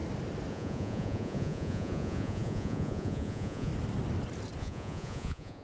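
Sea surf breaking and washing over rocks close by, a loud continuous rush of water with wind buffeting the microphone. The level drops suddenly about five and a half seconds in.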